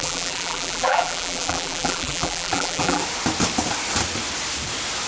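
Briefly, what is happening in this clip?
Latex balloons being grabbed, rubbed and bumped by a baby's hands and mouth.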